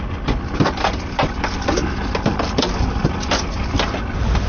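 A freshly landed bluefish flopping in the boat, giving irregular knocks and thuds against the hull, over low wind rumble on the microphone.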